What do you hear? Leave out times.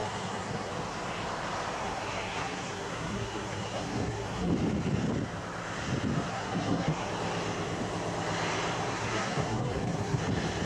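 Class 60 diesel locomotive's eight-cylinder engine running with a steady drone as it hauls a heavy train of tank wagons slowly past, growing gradually louder as it approaches.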